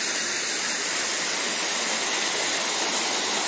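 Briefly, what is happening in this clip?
Water of the Tatlıca waterfall cascades rushing steadily over the rocks, a constant hiss of falling water.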